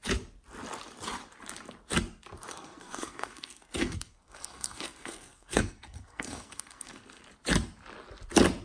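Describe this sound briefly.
Hands squishing, stretching and folding a large batch of slime mixed with clay and foam beads. It makes wet squelching and crackling sounds.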